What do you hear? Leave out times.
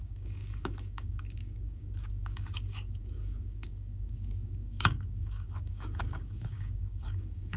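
Hard plastic action figure and its bow being handled and posed by hand: scattered faint clicks and rubbing.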